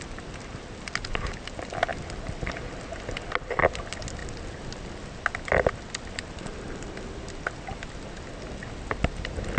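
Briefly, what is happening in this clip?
Underwater sound picked up by a camera held below the surface.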